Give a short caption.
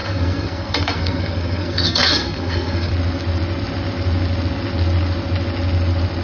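Diced potatoes, peas and tomato frying in a pan, with a steady low hum underneath.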